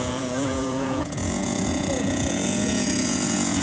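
Small two-stroke engines of children's mini motocross bikes running. The pitch rises and falls over the first second or so, then one engine runs at a steady pitch.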